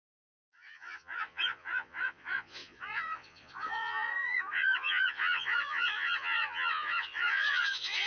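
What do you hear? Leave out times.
A flock of birds calling.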